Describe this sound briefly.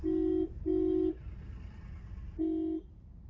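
Vehicle horn sounding four short, loud blasts on one steady tone.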